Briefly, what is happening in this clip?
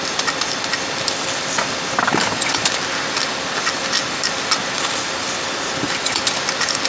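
Plastic zip-top bags crinkling and rustling as they are handled.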